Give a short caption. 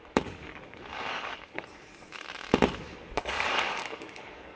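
Aerial fireworks going off.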